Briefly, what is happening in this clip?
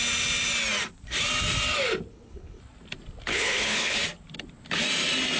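Cordless drill driving screws into a wooden board in four separate runs, each a steady whine that drops in pitch as the screw seats and the trigger is let off.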